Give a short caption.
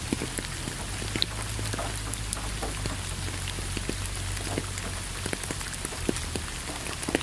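Steady rain falling, with many individual drops ticking close by over an even hiss.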